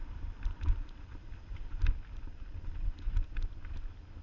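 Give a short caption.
Mountain bike ridden fast along a dirt trail, heard from a camera on the bike or rider: a fluctuating low rumble of wind on the microphone and tyres on the ground, with frequent short knocks and rattles from the bike going over bumps.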